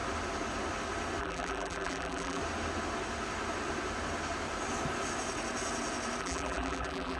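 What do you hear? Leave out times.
Pacemaker engine lathe running steadily while an ACTEC CNMG carbide insert takes a turning cut on the spinning workpiece.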